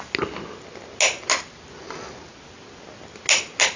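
Cable float level switch clicking as it is tilted: two pairs of sharp clicks, about two seconds apart, as the switch inside the float flips, turning the load on and off.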